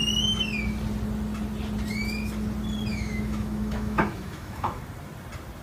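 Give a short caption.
Several high squeaks that glide up and down in pitch, the first one long and the later ones short, as the flat painting tool is dragged across the glossy paper.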